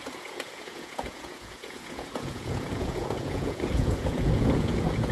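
Steady rain falling in a thunderstorm. A low rumble swells from about two seconds in and is loudest near the end.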